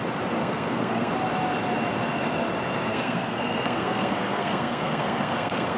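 Steady noise of a Metra commuter train approaching from a distance, with a faint high whine that rises slightly in pitch. A sharp click comes about five and a half seconds in.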